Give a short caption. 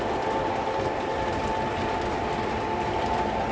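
O gauge model trains running on the layout: a steady whirring hum from their electric motors and wheels rolling on the track.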